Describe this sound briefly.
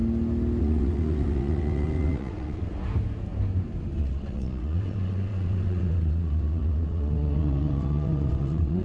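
Nissan 300ZX V6 engine heard from inside the cabin, pulling up through the revs and dropping back at gear changes several times while driving on a race track.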